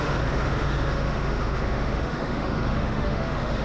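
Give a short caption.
Kia Sorento 2.5 CRDi four-cylinder common-rail diesel engine idling steadily.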